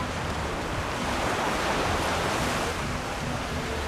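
Wind and surf: an even rushing noise that swells slightly in the middle, with wind buffeting the microphone. A short falling chirp sounds right at the start.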